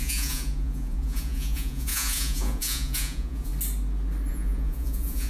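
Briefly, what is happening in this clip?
Kitchenware clinking and knocking a few times.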